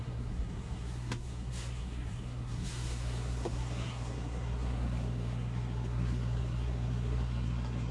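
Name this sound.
truck engine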